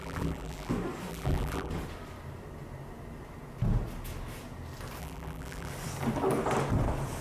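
Large foam-core V-flat boards being turned around by hand, bumping and scraping: a few dull knocks, the loudest about three and a half seconds in, with scuffing near the end.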